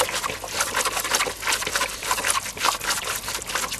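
Gloved hands kneading a wet raw minced-meat mixture in a bowl: a run of small, irregular, wet squelches and smacks.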